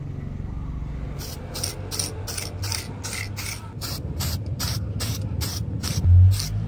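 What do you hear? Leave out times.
Hand sanding of a wooden axe handle.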